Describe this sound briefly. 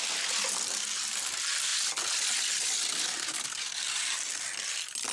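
1:64-scale Hot Wheels die-cast race cars rolling down a gravity race track: a steady rushing rattle of small wheels on the track.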